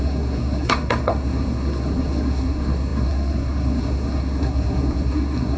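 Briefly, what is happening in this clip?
A steady low mechanical hum, with a few short clicks.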